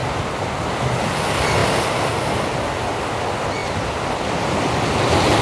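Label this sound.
surf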